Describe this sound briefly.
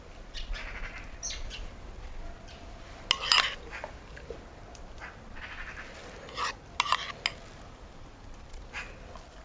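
A spoon scraping and clinking in a bowl as thick white sauce is scooped out and dabbed over shawarma filling on lavash.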